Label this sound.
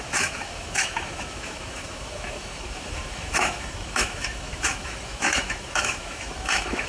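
hoe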